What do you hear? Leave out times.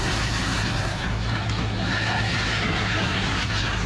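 Green Climber LV600 remote-controlled tracked mower with a flail mulching head, its Kohler engine running steadily under load while the flails shred pruned olive branches with a continuous crackling and splintering of wood.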